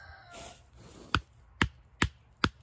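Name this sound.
stake pounding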